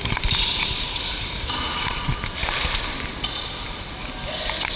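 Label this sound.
footsteps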